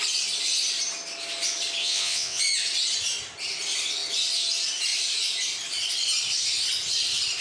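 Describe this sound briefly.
Many conures squawking and chattering at once, a dense, unbroken din of high-pitched calls.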